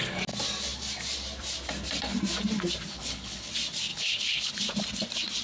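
Tongs scraping and rubbing against a pan as saucy ribs are turned and stirred in it, with small clicks and a few louder scrapes about three and a half seconds in.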